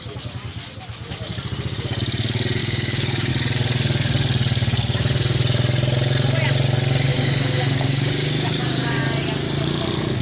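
Small motorcycle engine running close by with a fast, even putter, growing louder over the first few seconds and then holding steady.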